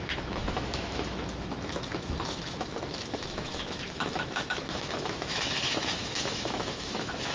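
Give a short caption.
Heavy rain falling, a steady hiss.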